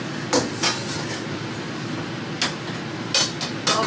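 Frying pans and a glass lid clattering as they are stacked into an upper kitchen cabinet: about five sharp knocks and clanks, spread out, over a steady low hum.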